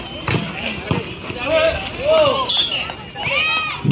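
A volleyball struck hard twice, about half a second and a second in, as it is spiked and played at the net, with voices shouting during the rally.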